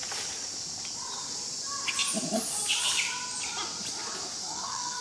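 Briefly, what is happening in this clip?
Insects droning steadily at a high pitch.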